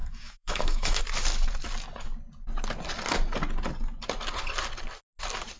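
Plastic shrink-wrap being torn and crinkled off a sealed trading-card box and its cardboard lid opened: a run of rustling, tearing bursts with short gaps and one sharp crack a little past the middle.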